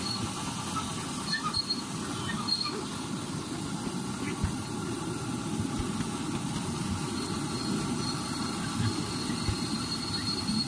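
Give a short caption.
Miniature ride-on park railway train running along its narrow-gauge track, heard from aboard the cars: a steady rumble of the wheels on the rails.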